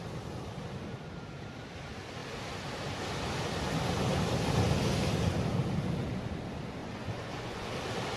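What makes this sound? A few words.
sea waves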